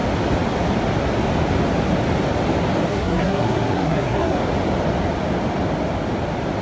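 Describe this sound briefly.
Ocean surf breaking and washing over a rocky shore, a steady rush with no let-up, with wind noise on the microphone.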